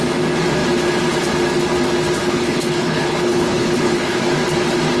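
Coarse salt poured from a shaker onto a hot iron griddle, the grains landing as faint scattered ticks over a steady hum with a constant low tone.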